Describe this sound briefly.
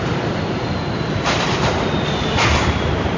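An R142A subway train pulls into the station: a rumble that swells as it arrives, a run of sharp clacks from the wheels over rail joints, and a high electric whine that falls in pitch as the train brakes. Steadier whining tones follow as it slows to a stop.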